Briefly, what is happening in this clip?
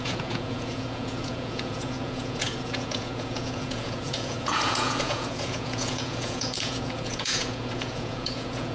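Socket wrench ratcheting in short, scattered clicks and small metal taps as the carburetor float bowl nut on a Tecumseh 10 HP snowblower engine is snugged down, over a steady low hum.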